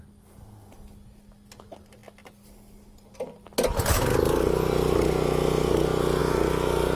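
Briggs & Stratton CR950 small engine on a pressure washer, pull-started and catching about three and a half seconds in, then running steadily.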